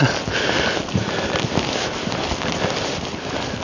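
Footsteps walking on a tarmac lane, quiet and irregular, with a short vocal murmur right at the start.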